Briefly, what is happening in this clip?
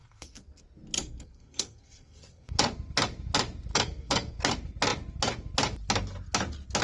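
Hand-tool work on the bare steel front frame of a crashed car.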